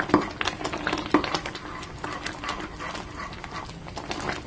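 Thick tomato ketchup simmering down in a pan, its bubbles bursting with soft, irregular pops and plops.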